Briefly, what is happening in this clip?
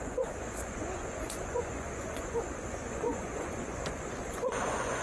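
Insects, crickets among them, keep up a steady high-pitched drone, with a few short soft chirps and faint clicks.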